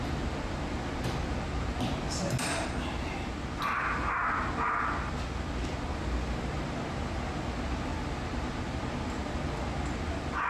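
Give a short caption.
Grooming scissors snipping a dog's coat in short runs of four or five quick cuts, with pauses between the runs. There are a couple of sharp single clicks in the pauses.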